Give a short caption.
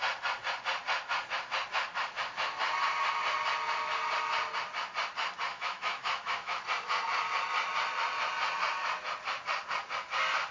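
Sound-equipped HO-scale models of Boston & Maine K8-class 2-8-0 steam locomotives starting a freight train: a few slow, separate exhaust chuffs that quicken into fast, steady chuffing.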